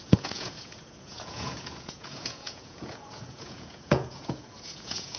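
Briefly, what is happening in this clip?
Handling noises on a tabletop as paint bottles and a figurine are picked up and set down.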